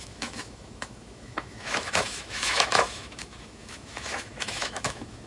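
Pages of a hardcover book being leafed through: a run of soft, faint paper rustles and small clicks, busiest about one and a half to three seconds in, dying away before the end.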